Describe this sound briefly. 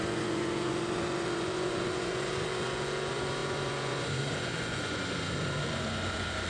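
1997 Mustang GT's 4.6-litre V8 making a dyno pull on a chassis dyno's rollers.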